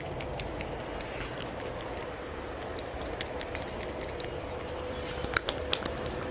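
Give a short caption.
Hands massaging a bearded face and jaw.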